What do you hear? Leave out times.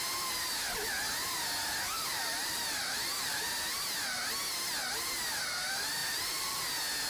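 FPV drone's brushless motors and propellers whining, the pitch wavering up and down constantly with the throttle.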